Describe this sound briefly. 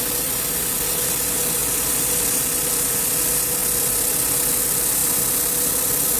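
Handheld laser welding machine at work, welding 3 mm aluminium with wire feed: a steady hum carrying one constant tone, under a hiss.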